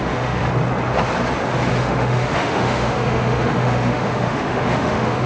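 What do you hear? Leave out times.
Boat engine running with a steady low hum, over the wash of water and wind noise on the microphone.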